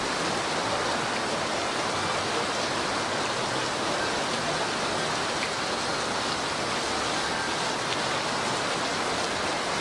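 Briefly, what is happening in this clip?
Torrential downpour falling on paving and flooded pavement: a steady, unbroken hiss of heavy rain.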